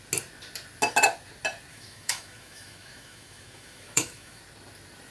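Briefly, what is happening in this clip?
Metal spoon clinking and tapping against a bowl as it moves palitaw rice cakes in water.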